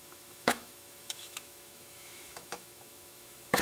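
Hard chicken eggshells clicking against one another as eggs are set into a palm beside other eggs. There are two sharp clicks, the louder one near the end, with a few light taps between.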